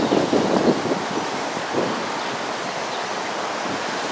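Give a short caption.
Outdoor background noise.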